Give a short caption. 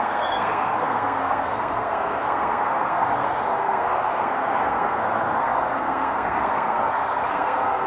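Outdoor pond ambience.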